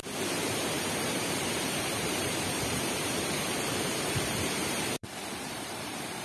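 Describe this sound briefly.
Water pouring over a sloped masonry dam spillway and crashing into the pool below: a steady, loud rush of falling water.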